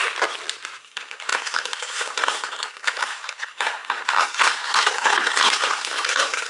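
Paperboard packaging being handled: a thin white cardboard insert box pulled from its carton and its flaps folded open, giving a run of rustling, crinkling and small sharp clicks.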